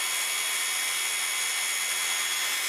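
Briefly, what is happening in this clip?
Handheld plastic extrusion welder.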